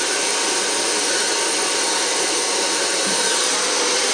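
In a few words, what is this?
hair dryer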